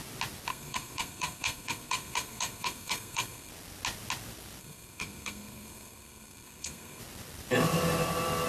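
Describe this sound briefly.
Sharp plastic clicks of remote-control buttons being pressed to seek through a streaming episode: scattered single presses.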